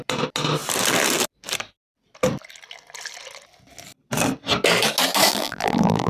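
Food being prepared close to the microphone, in short separate pieces: ice cream scraped off a scoop and dropped onto chocolate pieces in a plastic blender cup, a sharp click, more scraping of ingredients into the cup, then thick milkshake pouring into a glass near the end.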